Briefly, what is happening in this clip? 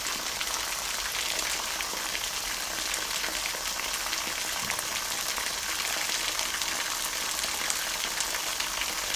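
A thin stream of water falling from a rock face and splashing steadily onto stone slabs, making an even spattering hiss.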